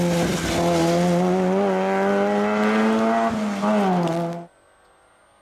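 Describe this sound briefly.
Peugeot 106 S16 rally car's 1.6-litre 16-valve four-cylinder engine at high revs as it passes through a bend.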